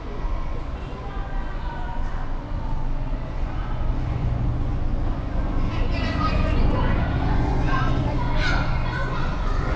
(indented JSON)
{
  "title": "St. Mary Abbots C of E Primary School, Kensington Church Ct, Kensington, London, UK - St. Mary Abbots playground time",
  "date": "2019-05-01 12:23:00",
  "latitude": "51.50",
  "longitude": "-0.19",
  "altitude": "18",
  "timezone": "GMT+1"
}